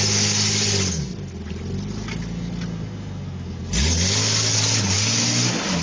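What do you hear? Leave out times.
Jeep Cherokee XJ engine revving in repeated long surges as the stuck 4x4 spins its tyres through deep mud, with the rush of churning mud during each surge. Several voices shout and whoop over it.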